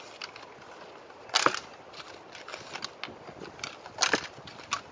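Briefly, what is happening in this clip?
A 45-pound black locust longbow shot over and over with a pinch-grip release.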